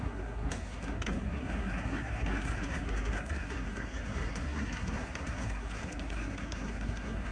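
Steady low machine-shop hum, with a few light metallic clicks about half a second in as a dial indicator on its articulated holder arm is positioned.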